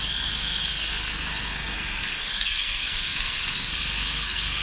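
Go-kart engine running at racing speed, heard close up from the kart itself, with the note rising and falling slightly through the corners.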